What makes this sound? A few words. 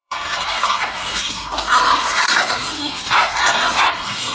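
animal calls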